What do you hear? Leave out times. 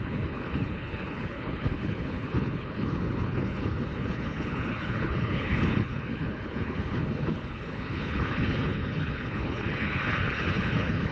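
Boeing 737-500's CFM56-3 turbofan engines running at low taxi power as the jet rolls onto the runway: a steady rumble with a jet whine that swells and eases a few times.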